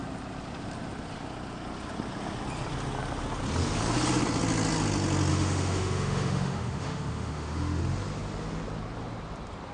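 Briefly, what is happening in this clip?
City street traffic with vehicles passing.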